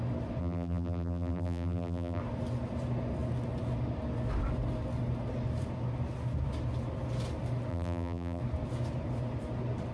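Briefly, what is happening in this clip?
Steady mechanical hum of sandwich-shop equipment, with scattered light rustles and clicks of a sandwich being made and wrapped.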